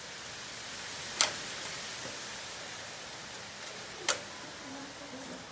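Strong wind blowing in a steady rush, with two sharp knocks about three seconds apart, the first about a second in.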